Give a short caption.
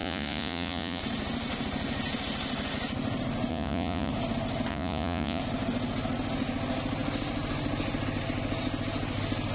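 Homemade engine-driven circular sawbench running under load, its large blade ripping mahogany logs lengthwise: a steady engine drone under the hissing noise of the blade cutting through the wood.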